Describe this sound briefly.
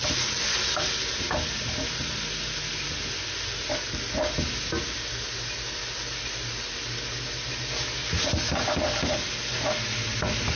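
Ground beef sizzling as it browns in a stainless steel sauté pan.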